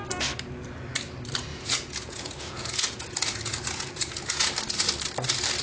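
Clear plastic shrink-wrap being torn and peeled off a cardboard product box: an irregular run of crackles and crinkles.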